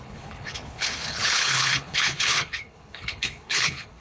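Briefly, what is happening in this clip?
Cordless power driver with a socket spinning the nuts down on steel trailer U-bolts. It runs in several separate bursts.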